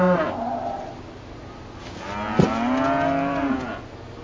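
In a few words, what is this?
cattle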